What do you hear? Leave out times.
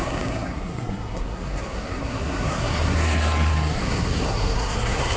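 Street traffic: a steady low rumble of motor vehicles.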